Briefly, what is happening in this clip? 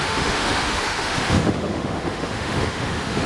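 Ocean surf breaking and washing up the beach.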